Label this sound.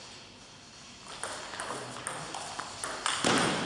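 table tennis ball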